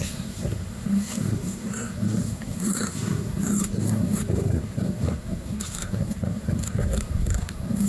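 Domestic cat purring close to the microphone, a low rumble that swells and fades in short pulses, with scattered soft clicks and rustles.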